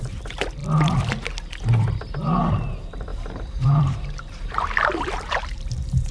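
Lion roaring: a series of deep grunts roughly a second apart that die away about three and a half seconds in.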